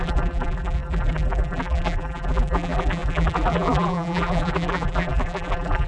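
Wind buffeting the microphone over a steady rumble, with a dense rattle of clicks from tyres and the bike running over rough trail at speed. About three and a half seconds in comes a short wavering pitched sound, like a voice.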